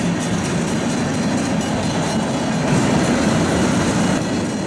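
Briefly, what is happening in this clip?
Freight train of tank cars rolling through a grade crossing: a steady rumble of steel wheels on the rails.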